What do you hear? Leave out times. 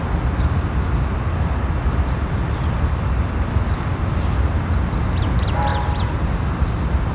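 Steady low rumble of outdoor background noise, with short clusters of high bird chirps several times.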